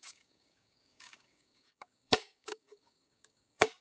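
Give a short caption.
A machete chopping and notching a green bamboo tube.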